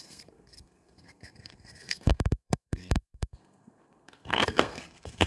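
Handling noise from a Saramonic Blink 500 wireless transmitter and its clip-on lavalier mic cable being fitted: light scraping and rustling, then a run of loud crackling clicks about two seconds in, with the sound cutting out completely between them, and more rustling clicks a couple of seconds later.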